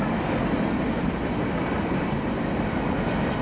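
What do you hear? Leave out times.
Freight cars of a long mixed freight train (tank cars, boxcars and covered hoppers) rolling past: a steady noise of steel wheels running on the rails.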